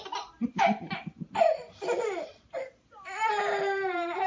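A baby laughing in short bursts, then a long drawn-out squeal of laughter lasting about a second and a half near the end.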